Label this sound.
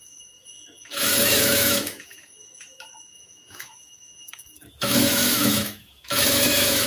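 sewing machine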